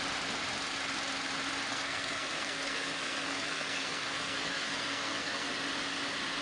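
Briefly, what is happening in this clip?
Air-blast mist sprayer towed by a quad bike, running: a loud, steady rush of air from its large axial fan over the steady hum of an engine.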